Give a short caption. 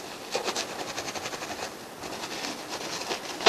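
Microfiber cloth wiping a guitar's body and pickguard: faint rubbing and rustling broken by scattered light clicks and taps.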